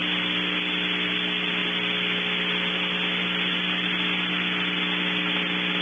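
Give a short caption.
Steady electrical hum and hiss from a nest-cam's audio feed, with two or three faint ticks.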